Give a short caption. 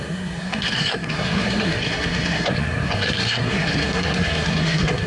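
Rotary telephone dial on a public call-box payphone being dialled: the dial is pulled round and released several times, each return giving a short run of ticks, over a steady low hum and a faint steady high tone.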